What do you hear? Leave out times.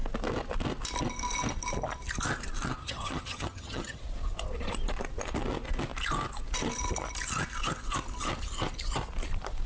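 Pieces of ice being crunched between the teeth close to the microphone: a dense, continuous run of sharp cracks and crackles.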